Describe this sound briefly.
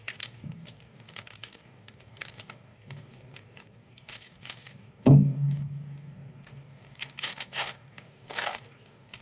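Scissors cutting open a trading-card booster pack, its wrapper crinkling and tearing in many short crackles.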